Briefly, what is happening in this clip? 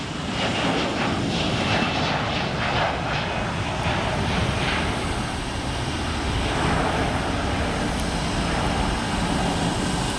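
Airbus A321 jet engines at takeoff thrust: a loud, steady roar as the airliner accelerates down the runway, lifts off and climbs away.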